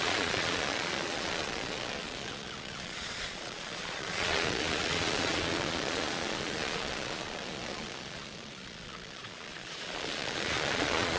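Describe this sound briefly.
Ocean surf.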